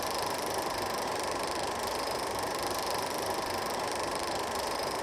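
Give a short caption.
16mm film projector running: a steady, unchanging mechanical noise.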